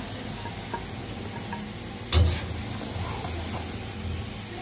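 Potato fries sizzling in hot oil in a kadai, with a metal slotted spoon clicking against the pan and one louder knock a little past two seconds.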